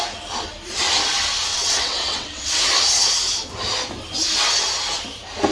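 Children blowing hard into latex balloons to inflate them: repeated breathy puffs of air, each about half a second to a second long, with short pauses for breath between them.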